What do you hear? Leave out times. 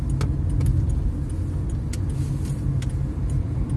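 Road noise inside a moving car's cabin.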